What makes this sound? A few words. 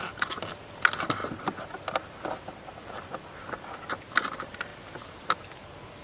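water splashing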